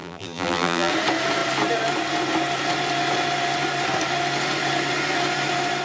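Electric food processor mincing raw boneless chicken: the motor starts about half a second in, runs steadily with a constant hum, and stops near the end.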